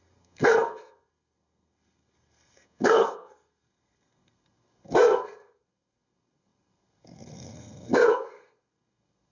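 English bulldog barking four times, short single barks a couple of seconds apart, with a low growl running into the last bark.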